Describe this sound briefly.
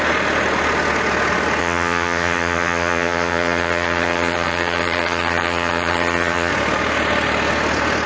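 Massey Ferguson 385 tractor's four-cylinder diesel engine running steadily while working a rotavator, loud and even throughout.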